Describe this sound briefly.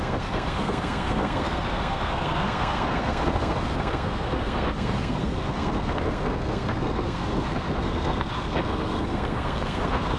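Steady wind rush on a bike-mounted action camera's microphone, with road traffic, while riding in a cycling pack.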